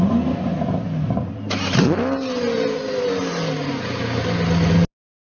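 Car engine revving: the revs climb sharply at the start and again about one and a half seconds in, then settle to a steadier run before the sound cuts off suddenly near the end.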